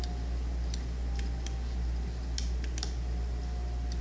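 Steady low hum in the recording, with scattered sharp clicks from computer mouse clicks as parameters are adjusted in the software.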